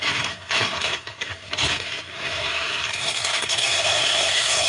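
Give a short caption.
Plastic bag rustling.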